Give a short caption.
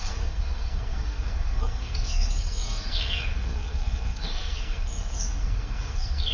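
Small wild birds chirping in short, high calls scattered throughout, over a steady low background rumble.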